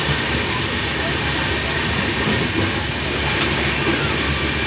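Passenger train running at speed, heard from the open doorway of its coach: a loud, steady noise of the wheels running on the rails.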